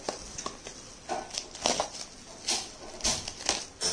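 Plastic bubble wrap crinkling and rustling in the hands as it is pulled open, in scattered crackles and clicks.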